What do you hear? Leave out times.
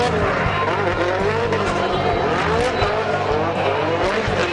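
Drift car's engine revving hard, its pitch rising and falling again and again as the driver works the throttle, with tyres screeching as the car slides sideways.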